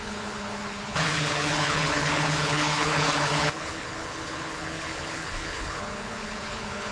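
Hovering DJI drones' propeller hum in quickly spliced clips, each cut switching the sound abruptly: the DJI Air 2S, then about a second and a half in a clearly louder drone hum, then the DJI Mavic 3 from about three and a half seconds in, then a change again near the end.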